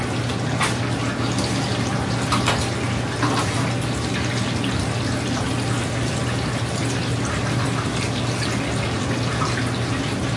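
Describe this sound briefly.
Karaage chicken pieces deep-frying in hot oil in a commercial twin-vat fryer: a steady sizzling and bubbling of the oil over a low hum, with a few short clicks.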